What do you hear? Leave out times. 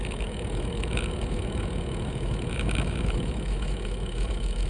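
Bicycle riding along a street, heard from a bike-mounted camera: steady tyre and wind noise.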